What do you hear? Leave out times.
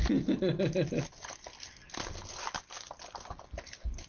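Trading-card pack being opened and handled: crinkling, rustling and small clicks of the packaging and cards as they are pulled out.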